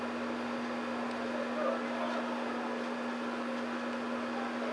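Steady outdoor background hiss with a constant hum, and faint, distant voices of spectators and players, with no distinct event.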